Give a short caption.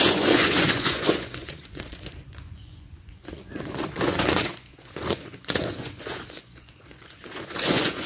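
Feed bags being handled, rustling and crinkling, mixed with footsteps crunching on dry leaf litter, in irregular bursts.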